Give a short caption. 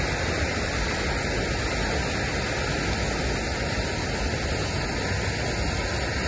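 Fountain water splashing in a steady, unbroken rush.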